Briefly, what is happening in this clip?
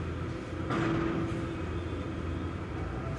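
Tracked excavator's diesel engine running steadily under load.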